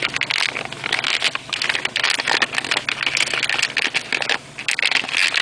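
Metallised anti-static plastic bag crinkling in the hands, irregular crackles as a circuit board is slid out of it.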